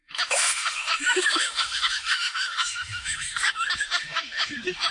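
Snickering laughter, a fast, wavering, high-pitched chatter that starts after a brief silence and goes on throughout.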